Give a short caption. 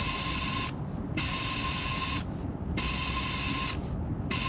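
Compressed air hissing into a car tire through an air chuck held on the valve stem, filling it toward 35 PSI. It comes in seven short bursts, each starting with a click and carrying a faint whistle.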